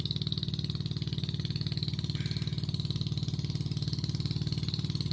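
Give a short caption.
A small engine idling steadily, with a fast, even pulse and a constant hum.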